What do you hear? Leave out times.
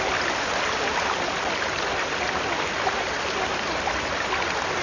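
Steady, unbroken sound of running water.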